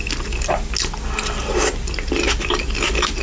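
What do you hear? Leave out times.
Close-miked chewing of boiled shrimp: a steady stream of small wet smacks, clicks and soft crunches from the mouth.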